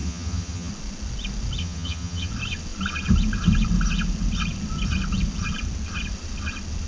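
Peregrine falcon chicks begging: a rapid series of short, high chirps, several a second, starting about one and a half seconds in, over a steady low rumble.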